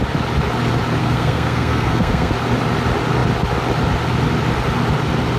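Early-1970s Windsor (Lakewood-built) model C-14 14-inch metal-bladed box fan with a GE motor running on high speed: a steady rush of air over a low motor hum. The airflow buffets the microphone in irregular low thumps.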